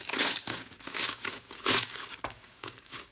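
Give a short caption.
Hands kneading and stretching a large mass of green slime: a dense run of sticky crackling and popping.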